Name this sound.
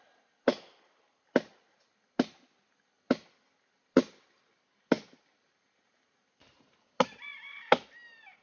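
machete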